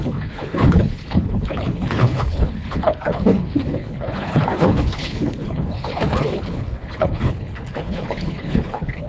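Choppy sea water slapping irregularly against the hull of a small fiberglass boat, with wind buffeting the microphone.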